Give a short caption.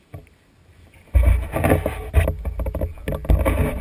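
A few soft knocks on the action camera's waterproof housing.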